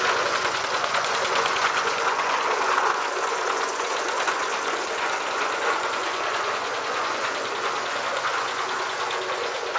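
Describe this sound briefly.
Small Mamod live-steam model locomotive running on a loop of track.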